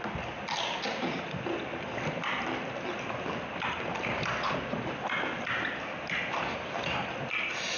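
Close-up eating sounds: chewing and lip-smacking, with many sharp irregular clicks several times a second as people eat rice, fried tempeh and raw vegetables with their hands. A short breathy hiss comes near the end, after the very spicy sambal.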